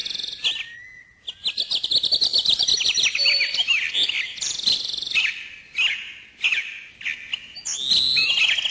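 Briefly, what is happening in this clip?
Many small birds chirping and twittering in overlapping calls.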